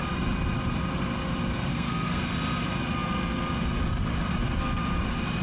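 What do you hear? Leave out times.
Grimme Varitron 220 self-propelled potato harvester running as it moves across the field.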